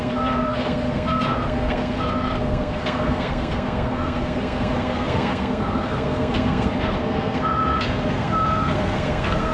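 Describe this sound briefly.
Heavy farm machinery running steadily with a constant hum.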